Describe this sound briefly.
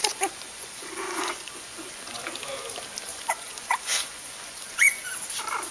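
Three-week-old Kooikerhondje puppies whining and squeaking.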